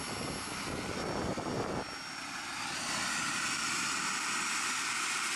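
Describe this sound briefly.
Small turbine engine of a radio-controlled model jet running as it taxis, a high steady whine over a loud jet rush.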